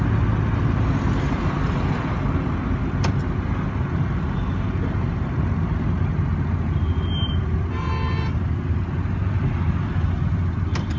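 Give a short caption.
Road noise heard from inside a moving car on a highway.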